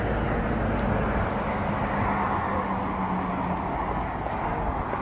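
A motor vehicle's engine hum fading away under a steady outdoor rushing noise, which swells slightly midway and then eases.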